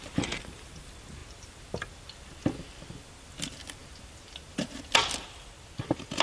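Kitchen knife chopping food on a plastic cutting board: irregular single knocks, the loudest about five seconds in.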